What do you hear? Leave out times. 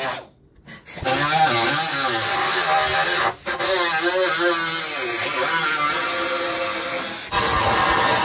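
Air-powered right-angle die grinder with a cutoff wheel cutting out rusted sheet metal on a car's frame rail.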